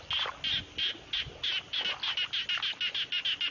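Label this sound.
frog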